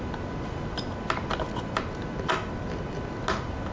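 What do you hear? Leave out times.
Scattered small clicks and ticks of a precision screwdriver working screws out of the plastic housing of an Electrolux ESI4005 steam iron, irregular and quiet.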